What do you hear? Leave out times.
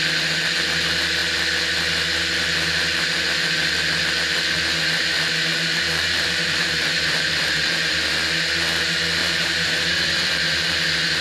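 A small quadcopter's electric motors and propellers whirring steadily in flight, heard close up from a camera mounted on the airframe.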